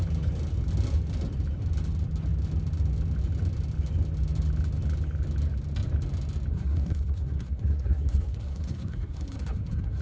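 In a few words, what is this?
van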